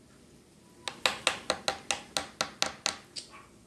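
A quick run of about a dozen light, sharp taps, about five a second, starting about a second in and stopping after a little over two seconds.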